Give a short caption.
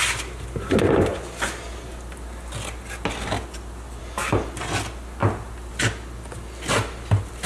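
Small plastic trowel spreading and scraping tile mastic onto a textured wall.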